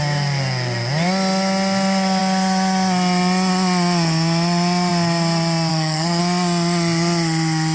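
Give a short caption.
Stihl MS 066 two-stroke chainsaw (91 cc) running at full throttle in a cut.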